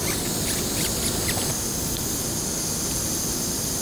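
Low steady hiss of room noise with a few faint short ticks.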